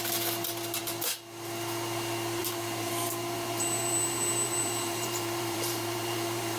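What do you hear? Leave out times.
Steady hum of shop machinery.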